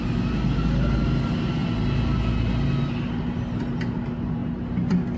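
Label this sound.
ukulele handling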